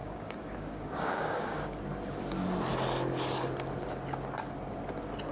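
A man eating from a bowl with chopsticks: breaths through the nose, a low hummed "mm" held for over a second, and a couple of sharp clicks of chopsticks against the bowl near the end.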